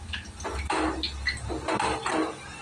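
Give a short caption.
Gathiya dough being rubbed by hand through a perforated steel ladle laid across a kadhai, the ladle clinking and scraping against the pan rim over and over, with the hiss of the strands frying in hot oil beneath.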